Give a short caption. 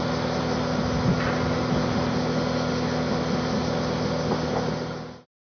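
Steady idling hum of a train standing at the station.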